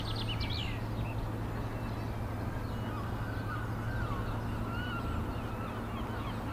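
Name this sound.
train horn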